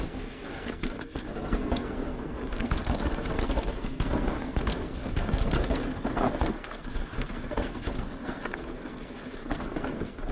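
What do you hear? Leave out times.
Mountain bike rolling fast over a dirt and rock singletrack: continuous tyre noise with frequent knocks and rattles from the bike over bumps, under a steady low hum.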